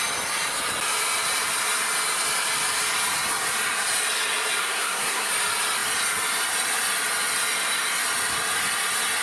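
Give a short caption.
Steam-hauled train rolling slowly along the rails, with a steady squeal from the wheels and the clatter of the train over the track.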